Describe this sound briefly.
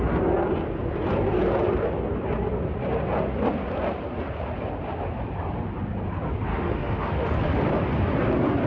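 Loud jet noise from an F-35C Lightning II's single F135 turbofan engine during a low flyby. The noise swells and eases without a break and carries a crackling edge.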